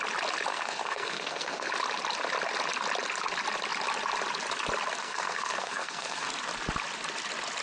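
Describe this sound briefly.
Water from a mountain spring trickling and running through brush, a steady splashing hiss, with a few soft low thumps.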